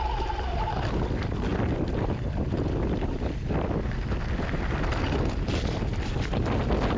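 Strong gusting wind buffeting the camera microphone, mixed with the rattle and clatter of a mountain bike rolling fast downhill over loose gravel. The clatter gets denser and harsher in the last couple of seconds. A steady high-pitched whine fades out about half a second in.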